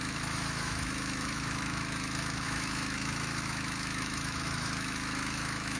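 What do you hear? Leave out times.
Ruris DAC 7000 ACC2 motor hoe (rotary tiller) running steadily under load, its tines churning dry garden soil.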